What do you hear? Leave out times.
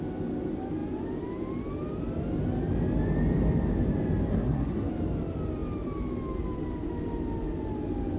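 Airbus A320's jet engines spooling up during taxi.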